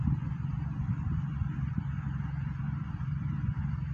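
Steady low hum with a fainter hiss above it, running evenly without distinct events.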